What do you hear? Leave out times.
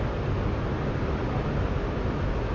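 Steady low rumble of an R211A subway car heard from inside as it rolls slowly along the station platform.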